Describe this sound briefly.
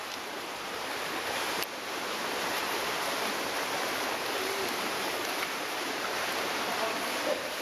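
Steady rushing noise of an indoor pool room, like running water.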